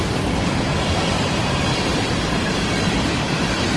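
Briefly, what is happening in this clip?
A BNSF freight train of covered grain hopper cars rolling past at speed: a steady, loud rumble of steel wheels on the rails.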